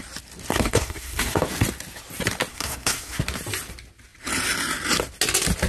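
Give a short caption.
Cardboard box being cut open with a box cutter and its flaps pulled back: irregular scraping, tearing and crinkling of cardboard and packing tape, with many sharp taps and knocks.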